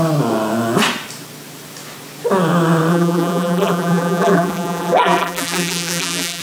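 Cavalier King Charles Spaniel making two long, low, wavering play growls, asking to play, then a short sharp bark about five seconds in.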